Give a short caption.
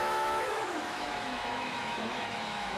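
Several Toyota Supra turbocharged straight-six engines on a chassis dyno, edited back to back with abrupt cuts. After a quieter pull that rises slowly in pitch.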